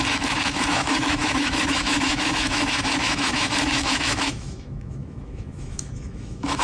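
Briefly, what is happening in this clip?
Stiff-bristled brush scrubbing fast back and forth over a coin in wet, foamy cleaning paste, a steady wet scratching.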